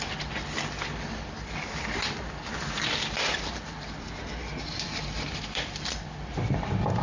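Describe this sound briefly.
Cooked lobster being broken apart by hand: scattered cracks, clicks and crunches of shell as the claws and legs are twisted off.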